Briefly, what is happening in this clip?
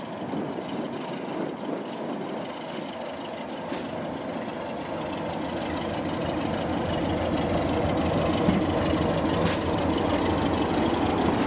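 Class 33 diesel locomotive's engine running steadily as it hauls a train slowly past, growing louder as it nears.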